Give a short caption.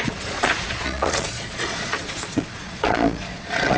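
Hands handling tools and parts: scattered clicks, knocks and short rustles.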